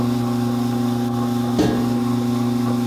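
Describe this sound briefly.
Strauch Mad Batt'r electric drum carder running steadily with an even motor hum while carding dog hair.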